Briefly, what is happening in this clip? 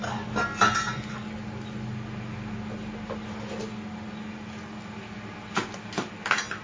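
Handling clatter and knocks of a wooden plank being fetched and set down on a miter saw's table against its fence.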